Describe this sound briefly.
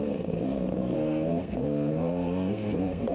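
Gas Gas EC enduro motorcycle engine heard from the rider's seat, revving up and falling back over and over as the throttle is worked over rough grass.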